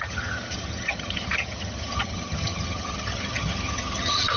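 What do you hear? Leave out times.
Maruti Suzuki Alto hatchback driving slowly past on a wet road.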